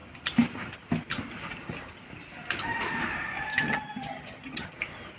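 A rooster crowing faintly, one long held call about three seconds in that dips slightly at its end. Around it, soft clicks and smacks of eating rice with the fingers off a banana leaf.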